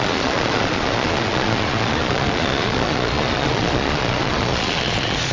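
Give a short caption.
Vintage New York City subway train running, heard from inside the car.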